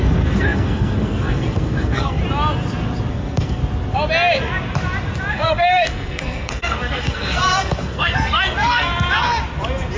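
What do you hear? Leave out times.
Footballers calling and shouting to each other across the pitch.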